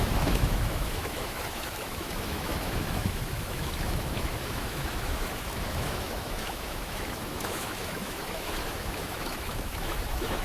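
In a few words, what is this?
water on hull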